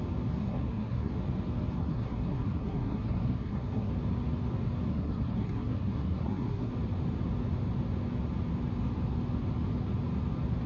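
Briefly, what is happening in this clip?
Steady cabin noise inside an Embraer E175 on its instrument approach: rushing air and the hum of its GE CF34-8E turbofan engines, with a constant low drone throughout.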